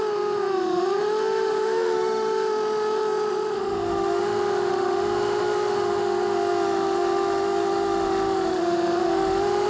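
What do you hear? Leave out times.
Racing quadcopter's brushless motors and propellers whining steadily.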